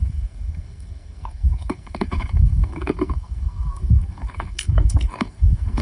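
Close chewing and biting of bahmmou nomad bread, with irregular soft crunches and small mouth clicks.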